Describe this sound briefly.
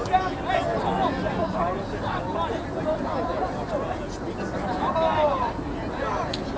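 Indistinct voices of rugby players and spectators calling out and chattering across the field, with no single voice standing out, over a steady low rumble.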